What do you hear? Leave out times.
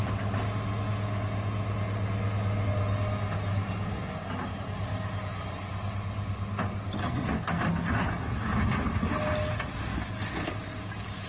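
New Holland E245 crawler excavator's diesel engine running steadily as it works.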